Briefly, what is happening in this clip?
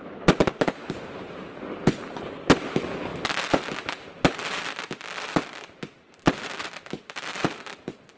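Total FX 'Caged Tiger Unleashed' firework barrage cake firing.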